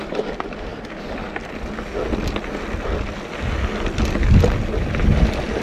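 Mountain bike rolling over a dry dirt and rock singletrack: tyre noise with scattered small clicks and rattles from the bike. Wind rumbles on the microphone from about halfway and gets louder toward the end.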